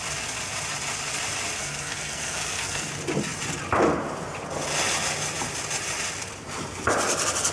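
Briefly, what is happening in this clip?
Steady scratchy rustling.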